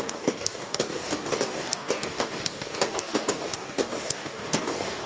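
Aerial fireworks going off in quick succession: an irregular run of sharp pops and bangs, several a second.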